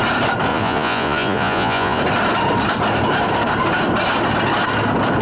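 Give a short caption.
Tracked lifeboat launching tractor running steadily as it moves the carriage, with a continuous clatter over a low engine hum.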